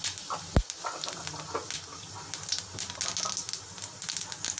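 Cumin seeds frying in hot mustard oil in a steel kadhai for a tadka, with irregular sharp crackles and pops over a faint sizzle. One loud knock comes about a second in.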